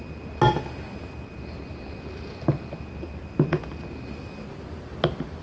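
Metal clinking against a ceramic mug as a steel pan and spoon are handled at it: four sharp clinks with a short ring, the loudest under half a second in, spaced about a second or more apart.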